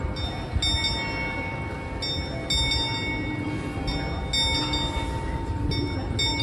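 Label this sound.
clock bell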